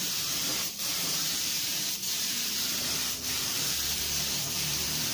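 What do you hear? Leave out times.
Compressed-air spray gun spraying clear coat onto a car bumper.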